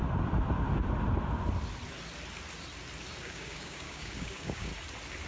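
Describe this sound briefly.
Wind rumbling on the microphone of a moving car.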